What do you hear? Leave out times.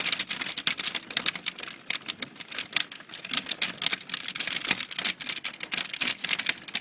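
Hailstorm: a dense, rapid patter of hailstones clicking as they strike hard surfaces, over the hiss of falling rain.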